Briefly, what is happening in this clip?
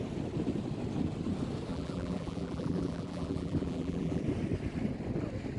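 Mountain stream water rushing and splashing over rock into a leaf-covered pool, a steady rush with wind buffeting the microphone.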